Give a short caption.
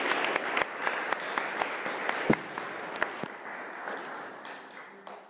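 Audience applauding at the close of a talk.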